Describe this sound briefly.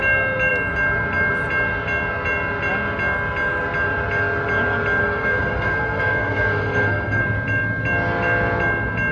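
A railroad crossing bell rings steadily with an even pulse.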